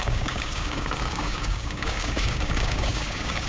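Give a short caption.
Enduro mountain bike rolling down a rough, leaf-strewn trail: tyres crunching over leaves and stones, the bike rattling and knocking over bumps, with a dense low rumble on the microphone.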